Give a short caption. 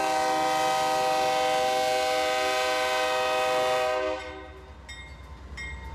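BNSF diesel locomotive air horn blowing a chord of several notes in repeated blasts: one long.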